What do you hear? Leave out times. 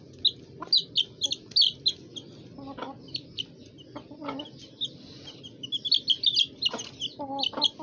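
Aseel chickens clucking, with repeated bursts of high chirping and scattered short clicks over a steady low hum.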